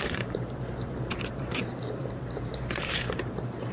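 A person chewing a mouthful of soft tortilla-wrapped burrito. There are two short, louder mouth noises, one just after the start and one about three seconds in, with a few faint clicks between them.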